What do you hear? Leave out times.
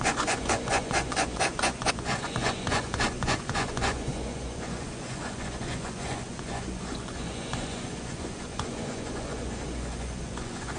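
Staedtler 0.3 mm pigment liner scratching on sketchbook paper.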